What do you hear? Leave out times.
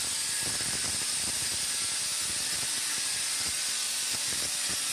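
Electric angle grinder with an abrasive cutting disc running at speed and cutting through a round steel bar, a steady loud grinding hiss.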